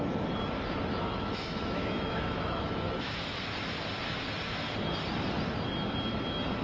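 Steady drone of industrial machinery: an even, continuous noise with faint thin whining tones above it.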